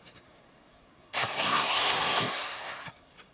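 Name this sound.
drill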